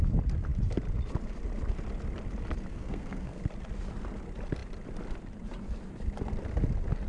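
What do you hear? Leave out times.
Wind buffeting the microphone of a camera on a mountain bike on a fast trail descent, with a steady stream of clatters and knocks as the bike rattles over rough, rocky ground.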